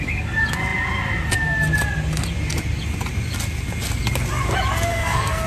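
A rooster crowing twice, each a long drawn-out call. Short knocks and scrapes come from a short-handled hoe chopping into the soil.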